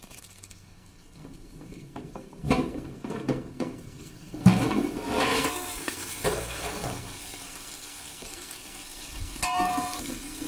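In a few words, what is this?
frying onions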